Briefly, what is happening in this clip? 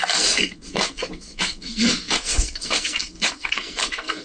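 Close-miked chewing of spicy braised pork ribs with green onion.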